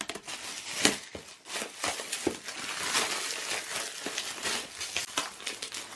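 Holographic foil gift wrap being torn off a box and crumpled: dense crinkling and rustling with many sharp crackles, busiest in the middle.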